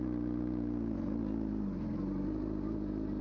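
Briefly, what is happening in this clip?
Motorcycle engine running steadily under way.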